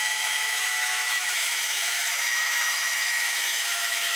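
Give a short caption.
Bosch angle grinder with a thin cutting disc running continuously and cutting through aluminium plate. Its whine sags in pitch a few times as the disc bites harder, with louder grinding noise each time.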